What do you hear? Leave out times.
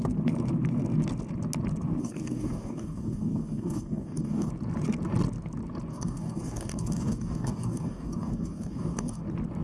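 Mountain bike rolling along a dirt trail: a steady low rumble from the tyre on the ground and the bike, with a few sharp clicks and knocks over bumps.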